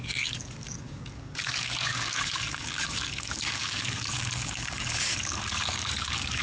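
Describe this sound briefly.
Seashell halves clinking and scraping against each other and a steel basin as a hand stirs through them under water, with water sloshing and dripping. It comes in bursts with short quiet pauses between them.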